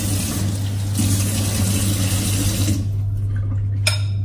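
Tap water running into a glass bowl for about three seconds, with a short dip about a second in, then stopping. A single sharp click comes near the end.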